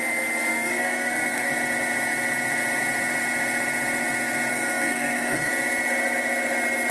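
Mini mill spindle running with a steady whine while a center drill cuts into a brass pulley. The whine steps up slightly about half a second in, and the sound cuts off suddenly near the end, followed by a short click.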